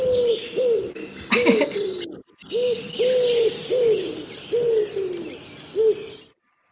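Recorded wood pigeon cooing: two phrases of low hoots, each note rising and falling in pitch, with a short break between the phrases about two seconds in.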